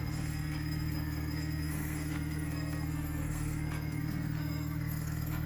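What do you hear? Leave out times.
Turbocharged Toyota 2RZ inline-four engine in an AE86 Corolla idling steadily.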